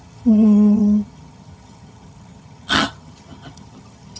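A woman's short hummed "mm" held on one pitch for under a second, then about two seconds later a single quick puff of breath.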